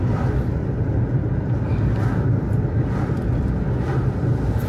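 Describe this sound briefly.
Steady low rumble of road and engine noise heard inside a moving car's cabin, swelling slightly a few times, with a few faint clicks.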